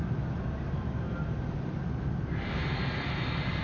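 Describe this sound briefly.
Car ferry Osado Maru's engines and propeller wash making a steady low rumble as it manoeuvres off the quay.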